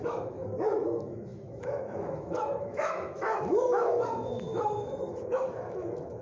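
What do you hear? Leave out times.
Many dogs in a shelter's kennels barking and yipping over one another in a continuous din.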